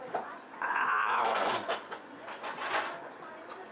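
A man's wordless vocal noise with a wavering pitch, starting about a second in and lasting about a second, followed by quieter breathy mouth sounds.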